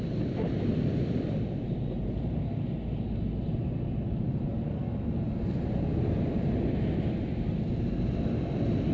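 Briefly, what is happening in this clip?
2013 Jeep Wrangler JK driving on soft beach sand, its engine and tyres running steadily under heavy wind rumble on a microphone mounted outside the open cab.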